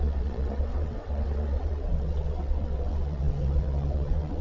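Road noise of a moving car heard from inside the cabin: a steady low engine and tyre rumble. A steady hum comes in about two seconds in and drops slightly in pitch a second later.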